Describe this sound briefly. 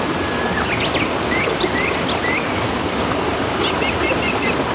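A river rushing steadily, with small birds calling over it throughout in short chirps, quick runs of repeated chirps and a few brief whistles.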